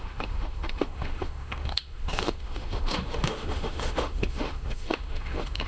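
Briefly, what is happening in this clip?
Close-miked chewing of crisp, breadcrumb-coated fried food: a dense, irregular run of crunches and wet mouth clicks.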